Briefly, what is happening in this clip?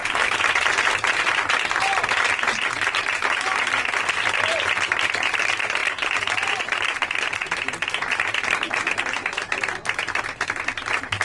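Audience applauding.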